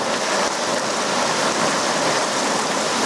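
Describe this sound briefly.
Heavy rain and hail from a severe thunderstorm pouring down, a dense steady hiss of water and stones striking the ground, roofs and foliage.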